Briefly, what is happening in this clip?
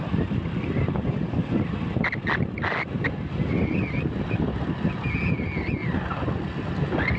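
Steady wind rush and road noise from a motorcycle riding at speed, heavy and low.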